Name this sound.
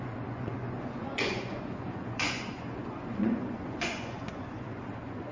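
light switch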